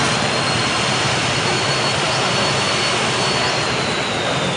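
Steady forest ambience: a continuous high, thin insect drone over a soft hiss, with a few faint short chirps.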